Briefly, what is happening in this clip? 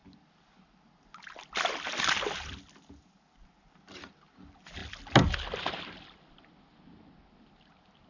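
Water splashing and sloshing around a kayak in irregular bursts, with scattered sharp clicks and knocks.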